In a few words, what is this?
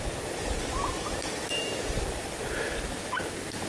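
flashlight switch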